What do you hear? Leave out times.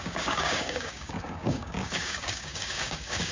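Cardboard box and plastic bubble wrap being handled: irregular rustling and crinkling as a packed floodlight is pulled out and unwrapped, with a few light knocks.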